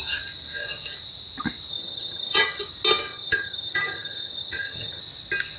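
Metal fork clinking and scraping on a plate as food is picked up: a handful of sharp clinks, mostly in the second half, about half a second apart. A steady high whine sounds throughout.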